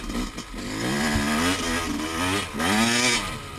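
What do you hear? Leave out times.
Yamaha YZ250 two-stroke dirt bike engine revving up and dropping back again and again while being ridden, with a few sharp knocks over rough ground.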